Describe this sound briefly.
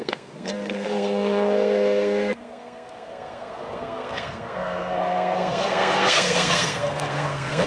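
Rally cars driven hard on a gravel stage, one after another in short cuts: engines held at high revs.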